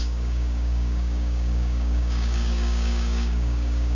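Electric bench buffer motor running with a steady hum, its cloth buffing wheel spinning. A steel knife blade is pressed against the wheel at the very start and again for about a second just past halfway, each time adding a hiss.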